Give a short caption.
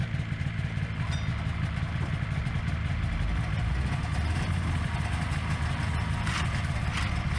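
1983 Polaris Indy Trail 433cc snowmobile's two-stroke engine idling steadily.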